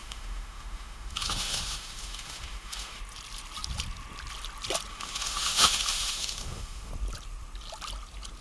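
Carp splashing at the water's surface: a sloshing splash about one and a half seconds in, then a louder thrashing splash about five and a half seconds in as the fish breaks the surface, with smaller splashes and drips between.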